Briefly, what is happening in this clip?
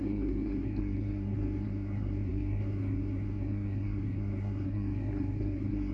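Ferrari 488 Challenge Evo race car's twin-turbo V8 idling steadily, held at a constant pitch with no revving.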